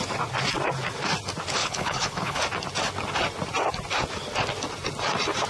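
Irregular light clicks and knocks, handling noise as the camera is moved and set up on a tripod.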